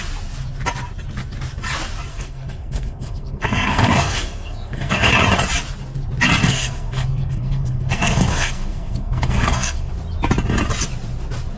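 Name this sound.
rake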